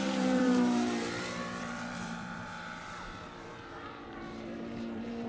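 Radial engine of a large RC scale Yak-55M aerobatic model airplane running at full power in flight. It is loudest about half a second in, its pitch dropping as it passes, then swells again near the end.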